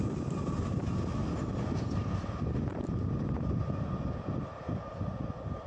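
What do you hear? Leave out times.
Freight train of flat wagons rolling away down the line: a steady rumble of wheels on rail with a high steady ringing tone that slowly fades.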